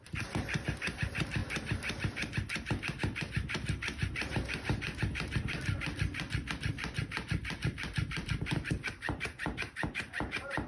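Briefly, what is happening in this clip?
Battery-powered flopping-fish cat toy wagging its tail, its motor running and the tail slapping the tile in a fast, even rhythm.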